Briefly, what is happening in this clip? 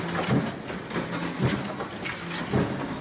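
Mechanical punch presses stamping sheet-steel drawer panels.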